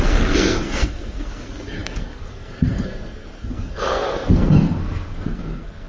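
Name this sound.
outdoor ambience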